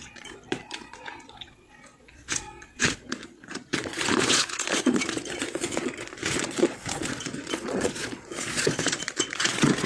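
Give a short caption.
Plastic parcel wrapping and taped packaging crinkling and tearing as it is pulled open by hand, on and off.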